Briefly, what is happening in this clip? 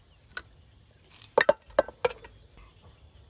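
Metal ladle clinking against a stainless steel cooking pot and bowl as boiled meat is lifted out of the water.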